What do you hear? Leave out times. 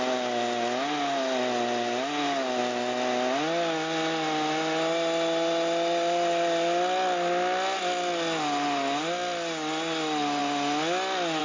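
Stihl MS 880 two-stroke chainsaw at full throttle cutting through a large oak log, its engine note dipping and recovering again and again as the chain loads up in the wood.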